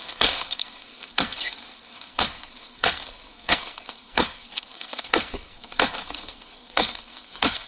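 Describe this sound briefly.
Blade chopping into a standing tree trunk by hand.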